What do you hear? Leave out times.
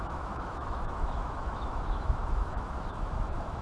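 Wind buffeting the microphone in an uneven rumble, with faint high bird chirps now and then.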